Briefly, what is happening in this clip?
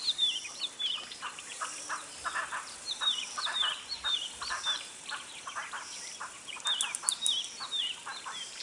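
Wild birds calling: bursts of short, high, downward-sliding chirps repeating throughout, mixed with rapid buzzy trills.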